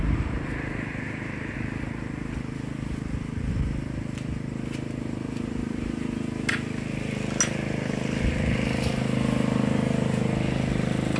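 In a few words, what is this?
engine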